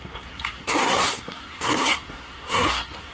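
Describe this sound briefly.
A person slurping instant spicy seafood noodles from a soupy broth.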